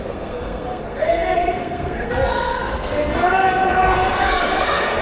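Voices shouting from ringside, drawn-out calls that start about a second in and grow louder toward the end, over dull thumps from the boxing ring.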